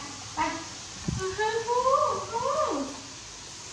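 A baby macaque gives one long wavering cry that rises and falls in pitch for about a second and a half, just after a soft thump.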